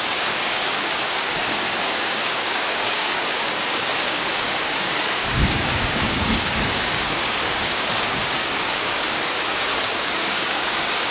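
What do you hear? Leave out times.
Heavy rain pouring steadily onto river water and plastic tarpaulin-covered boats.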